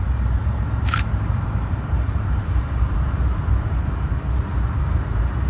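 Steady low outdoor rumble beside a railway line, with one short, sharp downward chirp about a second in and a faint high trill twice.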